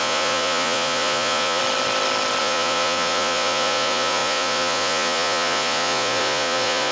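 A small motor running steadily: an even whir and hiss with a constant-pitch whine, unbroken at one level.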